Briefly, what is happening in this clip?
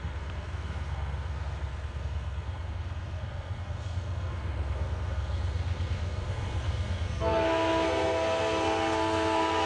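Norfolk Southern diesel locomotives approaching and passing, their engine rumble growing steadily louder.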